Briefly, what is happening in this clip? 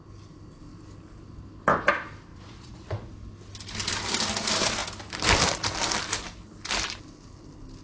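Fat sizzling in a hot non-stick frying pan.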